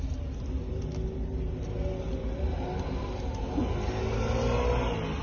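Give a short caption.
A car running, with a steady low rumble.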